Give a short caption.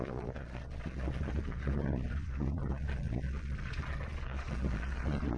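Wind rumbling on the microphone of a mountain bike rolling fast down a rocky dirt trail, with frequent knocks and clatter from the tyres and bike jolting over the rocks.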